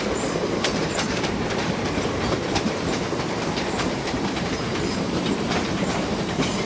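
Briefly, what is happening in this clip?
Electric suburban train running over jointed track and points: a steady rumble with wheels clicking over rail joints.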